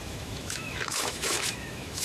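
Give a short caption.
Metal tin cans clinking and knocking together as they are handled and set down.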